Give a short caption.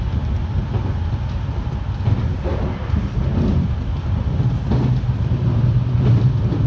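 Nankai electric train running along the track, heard from inside the front cab: a steady low rumble of wheels on rail, with occasional sharp clacks as the wheels pass rail joints.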